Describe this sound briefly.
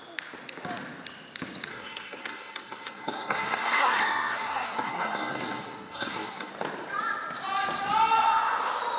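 A basketball dribbled, bouncing on a hardwood gym floor.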